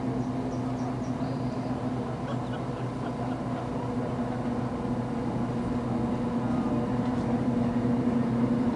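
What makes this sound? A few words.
outboard motor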